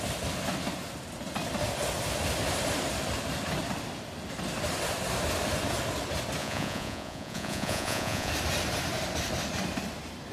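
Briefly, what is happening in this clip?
CSX freight train's cars rolling past at a steady speed, wheels clattering over the railroad diamond crossing.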